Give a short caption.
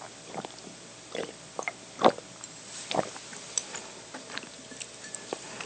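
Close-miked eating: a soft bakery bun bitten into.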